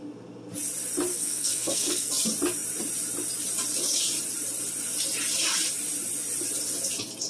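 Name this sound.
water tap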